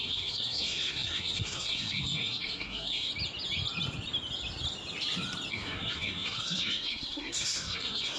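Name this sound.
chicks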